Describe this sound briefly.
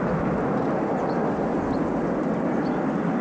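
Airbus A380's four turbofan engines heard from the ground as the airliner banks and flies past.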